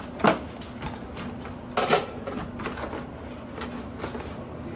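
A cardboard pizza box is closed and handled on a stainless-steel counter: a few sharp taps and knocks, the loudest about half a second and two seconds in, over a steady low hum.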